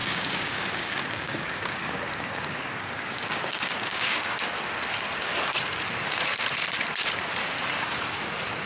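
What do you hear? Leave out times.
Sharp little clicks and squelches of a small knife cutting open rosehips.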